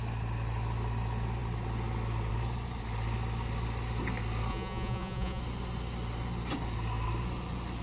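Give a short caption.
JCB 3DX backhoe loader's diesel engine running steadily while the backhoe digs.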